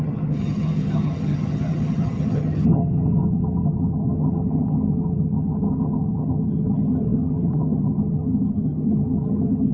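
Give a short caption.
JR West electric commuter train heard from the front cab, running through a tunnel and gathering speed, the motors and wheels on the rails growing steadily louder.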